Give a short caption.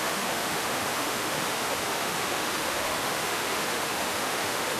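Waterfall pouring down a rock face into a plunge pool: a steady, unbroken rush of falling water, more hiss than rumble.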